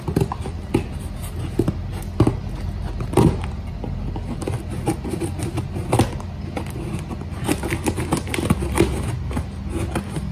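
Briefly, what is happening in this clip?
Scissors snipping and scraping through packing tape on a cardboard box, with tape and cardboard tearing and many sharp clicks.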